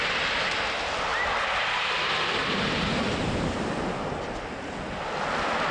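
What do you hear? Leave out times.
Waves breaking and washing over a pebble beach.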